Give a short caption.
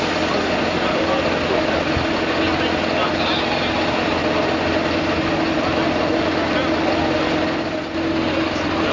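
A fire engine's diesel engine and pump running steadily at high revs, a loud constant hum over a broad rush.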